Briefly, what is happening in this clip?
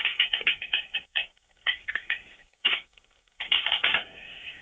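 Computer keyboard being typed on in short clicks.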